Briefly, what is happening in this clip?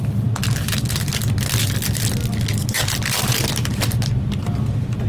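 Foil trading-card pack wrapper crinkling and tearing as it is opened.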